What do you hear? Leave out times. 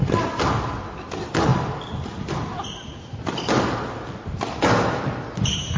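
A long squash rally.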